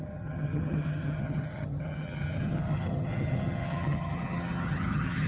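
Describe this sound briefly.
Dirt bike engine revving hard under load on a steep hill climb.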